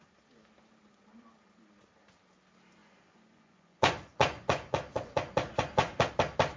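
Near quiet for about four seconds, then a spatula knocking rapidly against a stainless steel mixing bowl, about five or six knocks a second, as it works the whipped cream-cheese mixture.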